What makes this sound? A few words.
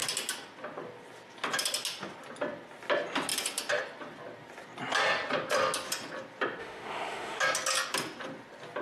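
ratchet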